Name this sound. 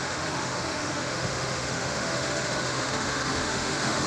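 forklift engine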